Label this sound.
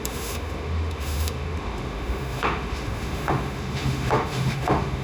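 knocking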